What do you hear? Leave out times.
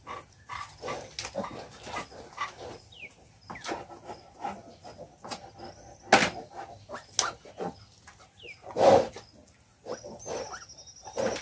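Pigs grunting in short, scattered calls from a handled newborn piglet and the sow in the pen.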